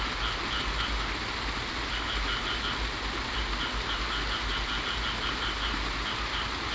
保生村, Fangliao Township, Pingtung County - Beside the fish pond
Late night on the street, Traffic sound, Beside the fish pond, Frog croak
Pingtung County, Taiwan